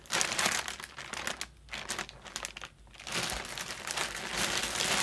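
Clear plastic bag crinkling as a hand rummages among the yarn skeins inside it, in several bursts with a brief lull, then a longer continuous stretch of crinkling from about the middle on.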